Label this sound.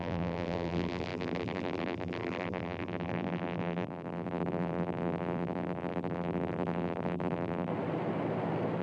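aircraft engine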